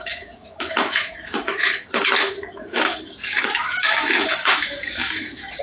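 Dried clay pot pieces crunched and chewed between the teeth: irregular sharp cracks, the loudest around two seconds and four to five seconds in.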